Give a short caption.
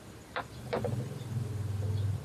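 Engine oil dipstick being handled during an oil-level check: three sharp clicks.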